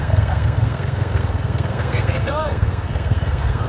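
Outdoor road ambience of motorbike traffic and a crowd: a steady low rumble, with a faint voice about two seconds in.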